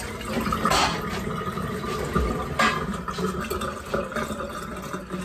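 Two sharp knocks of hard objects being set down or bumped, about two seconds apart, the first much louder, each with a short ring, over faint background noise.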